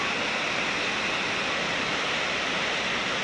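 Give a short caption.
Rain falling steadily: an even, unbroken hiss.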